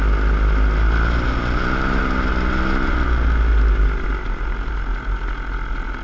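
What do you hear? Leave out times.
Paratrike engine and propeller running steadily over a heavy low rumble of wind on the microphone.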